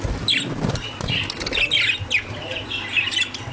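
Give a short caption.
A flock of budgerigars in a breeding aviary chattering, many birds calling at once in a dense, unbroken stream of short chirps and squawks: the sound of a colony in breeding condition.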